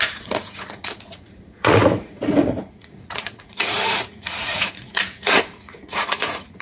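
A cordless drill being fitted with a Forstner bit: handling knocks and clicks from the chuck being tightened, a louder clatter about one and a half seconds in, and two brief half-second runs of the drill motor about three and a half and four and a half seconds in.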